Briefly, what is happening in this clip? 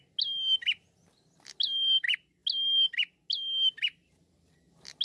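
Caged prenjak singing its lure call.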